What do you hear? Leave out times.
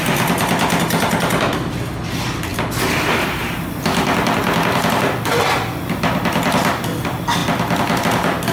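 Two metal spatulas chopping and scraping ice cream on a steel cold plate for rolled ice cream.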